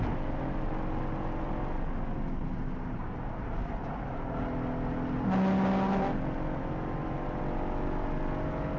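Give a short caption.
Aston Martin GT4 race car's V8 engine running hard at speed, its pitch climbing and dropping with throttle and gear changes.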